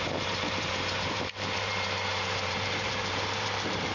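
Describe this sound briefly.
Case MX135 tractor's six-cylinder diesel engine running steadily while it pulls a round baler through the field.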